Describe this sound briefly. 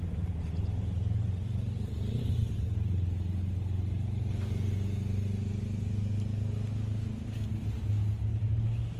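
Street traffic.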